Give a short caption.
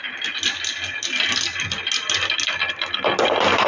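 Many small coloured balls rolling along a wooden rail and down wooden spiral tracks, clicking against the wood and each other.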